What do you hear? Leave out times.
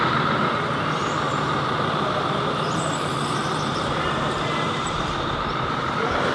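Radio-controlled scale model construction vehicles running: an electric drive whine that rises and falls in pitch, over a steady low hum.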